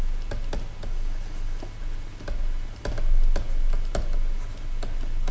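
Pen stylus tapping and clicking on a tablet screen during handwriting: a series of irregularly spaced sharp clicks over a low steady hum.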